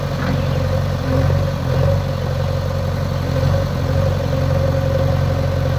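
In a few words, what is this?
diesel engine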